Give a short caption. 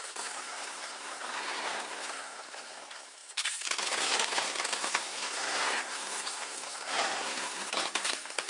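Medlar fruits and bits of twig raining down onto a plastic tarp as the tree is shaken with a pole: a dense crackling patter of many small hits.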